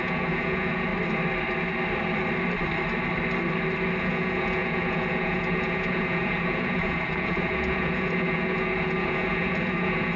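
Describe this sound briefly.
Case IH tractor's diesel engine running under load as it pulls a field cultivator across the field. A steady drone, even in pitch and level throughout.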